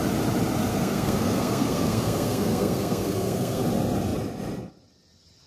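Hot air balloon's twin propane burner firing in one long, loud blast of rushing flame noise that cuts off sharply about four and a half seconds in.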